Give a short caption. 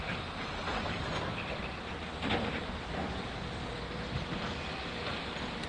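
Heavy diesel machinery running steadily: an excavator and dump truck at work, with a faint steady whine over the engine hum.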